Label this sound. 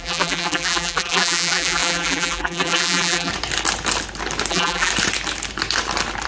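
plastic bag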